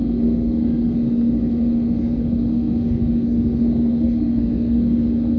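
Cabin noise of an Airbus A320neo with Pratt & Whitney PW1100G geared turbofans at idle while taxiing. The engines give a steady hum with one strong held tone over a low rumble.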